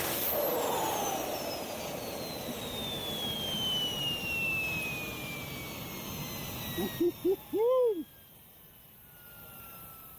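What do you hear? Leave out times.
Homemade jet engine running with a loud rushing noise and a high turbine whine.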